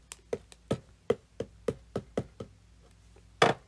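Light fingertip taps on a smartphone screen, about ten of them at roughly three a second, then a single short, louder sound near the end.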